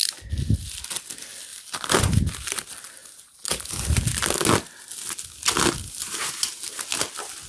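Packaging being torn open and rustled by hand: a series of irregular rips and crinkles, with a few dull bumps.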